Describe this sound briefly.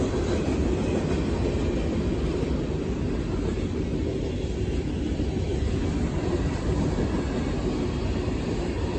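Freight cars rolling past on steel rails: a loud, steady wheel-on-rail noise that is strongest in the low end.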